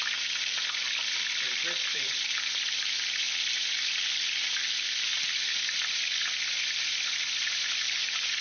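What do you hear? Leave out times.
Battered razor clam strips frying in hot oil in a cast iron skillet.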